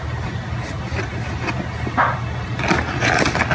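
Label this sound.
cardboard box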